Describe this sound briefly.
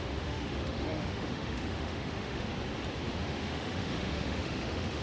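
Steady wash of surf with wind rumbling on the microphone.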